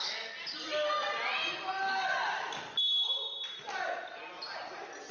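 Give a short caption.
Basketball game in a gym: a ball bouncing on the hardwood floor in short sharp knocks, with players and spectators calling out, all echoing in the large hall.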